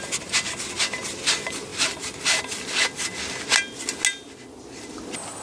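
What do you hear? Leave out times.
Folding shovel chopping into soil and roots.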